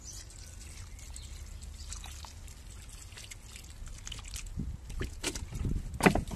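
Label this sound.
water pouring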